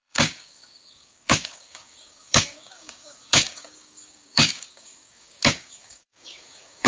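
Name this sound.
chopping wood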